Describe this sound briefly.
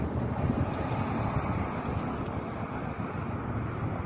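Steady low rumbling background noise with no clear pitch, broken by a couple of faint clicks.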